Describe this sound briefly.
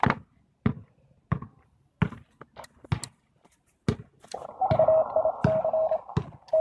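A string of small clicks and knocks from coax cable, connector and radio being handled.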